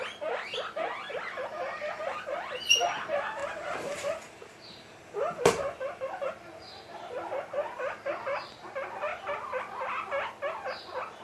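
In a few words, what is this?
guinea pig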